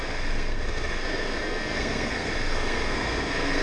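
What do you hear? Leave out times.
Wind rushing over an outside-mounted camera on a Honda Civic at track speed, with tyre and road roar and the B18C4 four-cylinder engine underneath, its note slowly climbing as the car accelerates.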